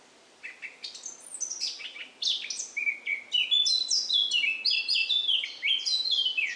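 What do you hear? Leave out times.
Songbirds singing: three long bouts of rapid, high-pitched notes that each sweep downward, with short pauses between the bouts.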